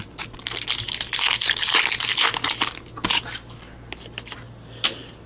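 Crinkling and tearing of a trading-card pack wrapper as it is opened and handled: a dense crackly burst lasting about three seconds, then a few scattered clicks.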